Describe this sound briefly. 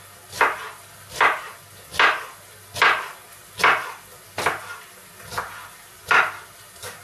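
Kitchen knife chopping a red bell pepper into small squares on a wooden cutting board.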